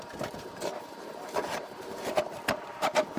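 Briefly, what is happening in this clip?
Old carpet being ripped and scraped off plywood boat panels.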